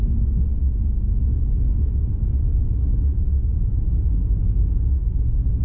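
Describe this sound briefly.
PESA Twist II tram running, heard from inside the driver's cab: a steady low rumble of the running gear and motors, with a faint hum over it and an occasional faint tick.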